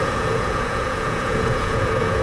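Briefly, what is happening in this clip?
Steady road and engine noise of riding slowly in traffic.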